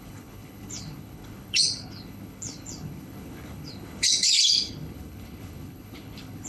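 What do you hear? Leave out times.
Lovebirds chirping.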